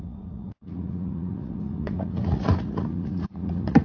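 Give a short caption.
Plastic food containers and frozen food packages being handled and stacked into a freezer: irregular knocks, scrapes and crinkling, over a steady low hum.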